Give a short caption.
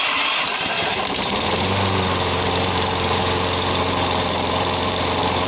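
Craftsman push mower's Briggs & Stratton ReadyStart engine cold-started with the key.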